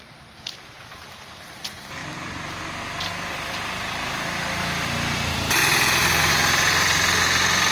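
A motor vehicle's engine running close by, getting steadily louder from about one and a half seconds in, with a sudden rise of hissing noise just before six seconds.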